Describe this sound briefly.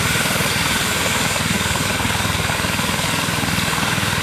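Airbus H145 rescue helicopter running on the ground with its main rotor turning. A steady turbine whine sits over the rotor noise, with no change in level.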